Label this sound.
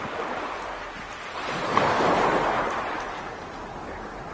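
sea waves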